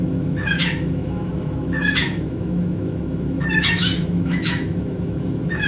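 Cockatiel calling: about six short, separate calls a second or so apart, over a steady low hum.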